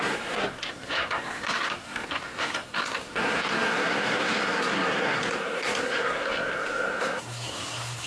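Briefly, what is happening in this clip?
Thin aluminum disc blanks clinking against each other and the workbench and being scrubbed with a green abrasive scouring pad: scattered light metallic clicks, a few louder clinks, and stretches of rubbing.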